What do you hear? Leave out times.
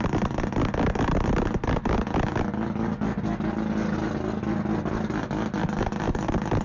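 Mazda RX-7's turbocharged 13B rotary engine running loud and steady at idle, with brief irregular dips in loudness.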